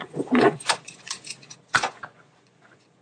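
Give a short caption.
A few short knocks and rustles from a plastic gallon milk jug being handled and carried past.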